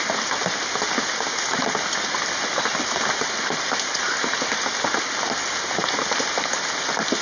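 Heavy rain pouring down: a steady hiss broken by many sharp, irregular drop strikes.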